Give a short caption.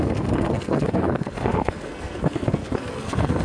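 Wind rushing over the camera microphone as an enduro mountain bike descends a rough dirt trail at speed, with tyre rumble and frequent clattering knocks from the bike jolting over bumps.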